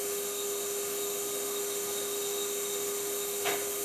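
Ice machine running, a steady mechanical hum with a constant low whine over a hiss.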